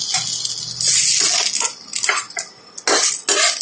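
Metal utensil clinking and scraping against a frying pan as fried fritters are lifted out, with hot oil sizzling over the first two seconds or so, then several separate clicks and knocks.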